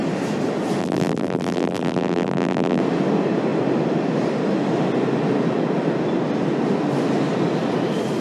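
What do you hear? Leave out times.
NYC subway train rolling into an underground station and past along the platform.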